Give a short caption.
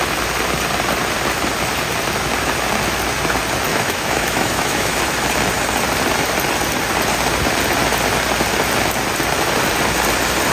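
Steady rain falling on an umbrella canopy.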